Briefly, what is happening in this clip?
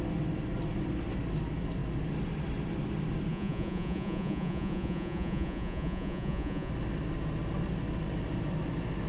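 John Deere 4066R compact tractor's diesel engine running steadily.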